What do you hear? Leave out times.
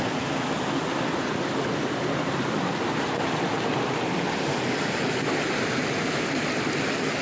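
Mountain stream rushing and splashing over mossy boulders in small rapids. It is a steady rush of water that grows gradually louder.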